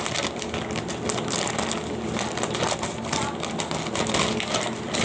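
Plastic courier pouch crinkling and rustling as it is handled and pulled open by hand, with many small irregular crackles.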